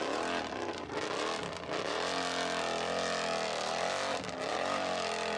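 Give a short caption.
Lifted mud ATVs revving hard through a mud bog and over obstacles, their engines rising and falling in pitch again and again as the riders blip the throttle.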